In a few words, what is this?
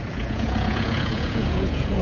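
vehicle engine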